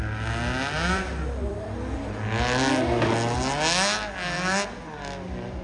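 Drift car's engine revving up and down over and over as the car slides through a drift, with hissing tyre noise. It is loudest in the middle.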